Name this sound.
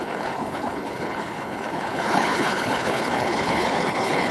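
gas torch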